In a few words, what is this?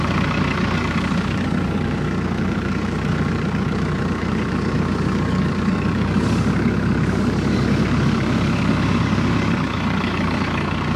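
tractor engine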